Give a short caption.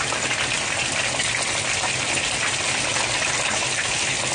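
Mackerel tuna steaks sizzling and crackling steadily in hot oil in a wok, being half-fried.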